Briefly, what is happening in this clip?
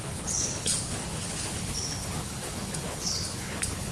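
Pig heart and pork kidneys grilling on stick skewers over charcoal embers: faint sizzling with a few sharp, scattered pops and crackles over steady low background noise.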